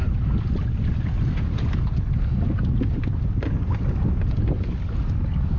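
Steady wind buffeting the microphone out on open water, with scattered small clicks and knocks as gear on the kayak is handled.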